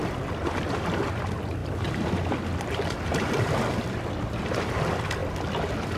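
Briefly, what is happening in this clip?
Choppy sea water lapping and splashing in small irregular slaps.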